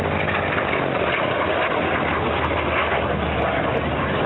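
Korean War-era jet fighter flying past, its jet engine a loud, steady rushing noise.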